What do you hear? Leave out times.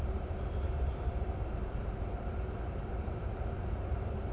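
Diesel engine of a stationary double-decker city bus idling, heard from inside the upper deck: a steady low rumble with a faint steady hum.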